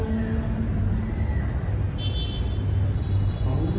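Low steady rumble in the gap between chanted mantra phrases. A long held chant note dies away in the first half-second, and just before the end a voice slides up into the next long chanted note.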